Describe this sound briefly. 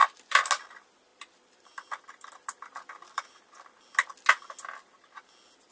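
Steel and cast-iron parts of a bench plane clicking, clinking and scraping together as the blade assembly is fitted and a screw is turned with a screwdriver.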